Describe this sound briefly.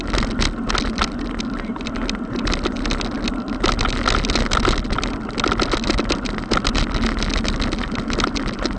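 Mountain bike rolling over stone paving, heard through a bike-mounted action camera: a loud steady rumble with continuous rattling from the bumps.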